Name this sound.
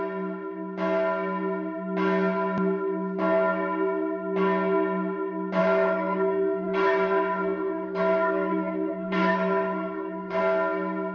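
bell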